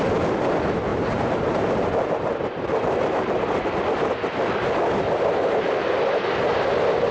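British Airways Embraer E190's twin CF34 turbofan engines during the landing rollout: a loud, steady rush of jet noise that eases off near the end.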